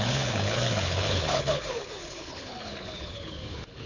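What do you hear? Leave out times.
Turbocharged diesel pulling tractor running flat out under full load on the sled. It grows louder and its pitch wobbles as it lugs against the building weight.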